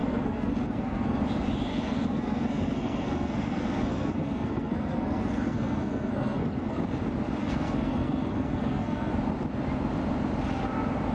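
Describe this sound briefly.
The car ferry Blueline's engines give a steady low drone as the ship manoeuvres alongside the quay while berthing.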